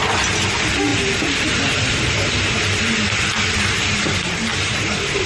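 Steady background hiss of room noise, with a few faint soft clicks and a faint voice low in the background.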